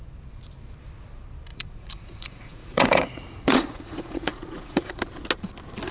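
Clear plastic tackle box being handled: two loud plastic knocks about two and a half seconds in, then a string of sharp clicks as its latches are snapped open.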